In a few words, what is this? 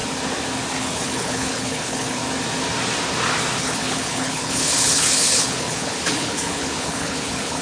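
thermoforming machine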